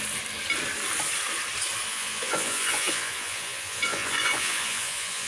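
Chicken and freshly added tomatoes sizzling in ghee in an aluminium pot while a metal ladle stirs them, the ladle clicking and scraping against the pot several times, loudest twice in quick succession a little past the middle.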